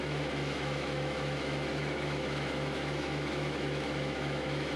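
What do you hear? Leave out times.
Straw bale mulcher running steadily, shredding straw and blowing it out through its hose with a fast fluttering beat from the machine.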